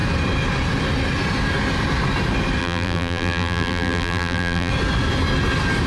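Empty coal cars of a freight train rolling past at speed: a loud, steady rumble of steel wheels on rail, with a thin high squeal running through it.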